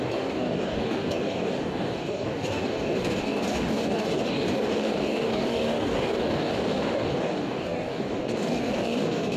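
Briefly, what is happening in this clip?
Dirt bike engine running and revving up and down with the throttle, with a few sharp knocks from the bike.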